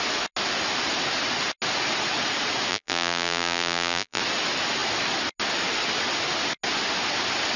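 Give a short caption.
Rushing water of a rainforest stream tumbling over rocks.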